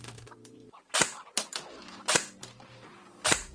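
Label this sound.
airsoft gun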